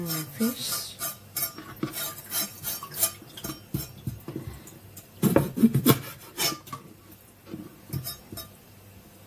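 A blade scraping and tapping against fresh sardines on a plastic cutting board as the fish are cleaned: a run of short scrapes and clicks, loudest about five to five and a half seconds in, then fainter.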